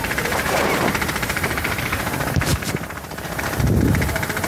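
An engine running steadily nearby with an even, rapid pulse. Two sharp clicks come about two and a half seconds in, and a brief low rumble near the end.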